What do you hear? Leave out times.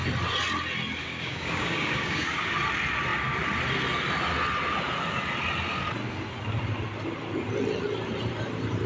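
Road traffic passing close by: a steady mix of engines and tyres.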